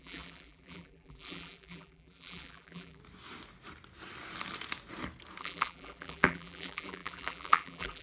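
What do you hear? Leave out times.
Hands pressing, folding and kneading slime, giving clusters of sharp crackles and pops.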